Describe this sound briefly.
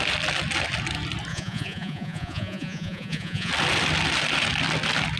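Plastic bag crinkling and rustling around the hand, with a metal spoon scooping and pressing grated coconut, as beef satay skewers are coated in spiced coconut.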